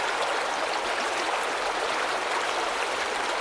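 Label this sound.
river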